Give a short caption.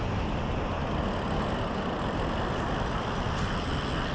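Steady, loud rushing of wind and surf on an open shore, with a few faint clicks.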